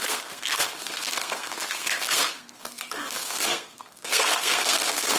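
Yellow padded mailing envelope being torn open and crumpled by hand: irregular ripping and crinkling of the paper, with a couple of brief pauses and the sharpest rips about two and three and a half seconds in.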